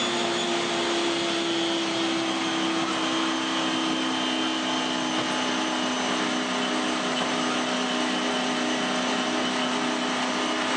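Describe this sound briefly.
6V53 Detroit Diesel two-stroke V6 in a 1972 Dodge prime mover, heard from inside the cab, running steadily under load at road speed.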